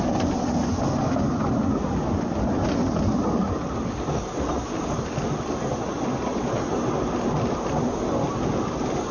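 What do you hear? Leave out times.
A 2 ft gauge narrow-gauge train running, heard from one of its carriages: a steady rumble and clatter of wheels on the rails.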